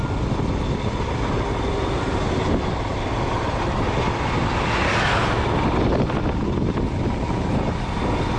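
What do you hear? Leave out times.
Wind rushing over the microphone of a motorcycle ridden at road speed, with the engine running underneath.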